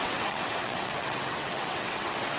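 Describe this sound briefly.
Sea surf washing steadily against rocks, an even rushing hiss with no distinct splashes or impacts.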